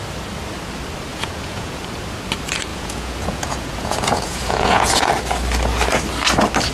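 Glossy magazine page being handled and turned: a few short paper crackles, then a couple of seconds of crinkling and rustling near the end.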